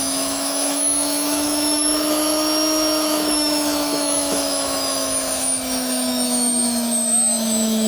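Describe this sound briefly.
Washing machine universal motor (brushed, six-wire type), its brush wired in series with the stator coil, switched on at the mains and running unloaded.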